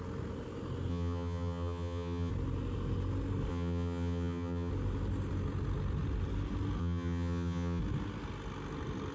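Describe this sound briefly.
Kubota M6040SU tractor's diesel engine working steadily under load as it pulls a cultivator through a flooded rice paddy, heard from a distance.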